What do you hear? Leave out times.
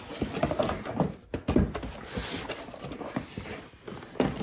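Small cardboard filler boxes being pulled out of a corrugated shipping carton: irregular scraping and rustling of cardboard on cardboard, with a few sharper knocks.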